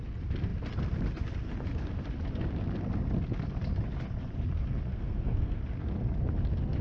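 Kawasaki dirt bike ridden over a rocky trail: engine running under heavy wind buffeting on the microphone, with a steady run of knocks and rattles from loose stones.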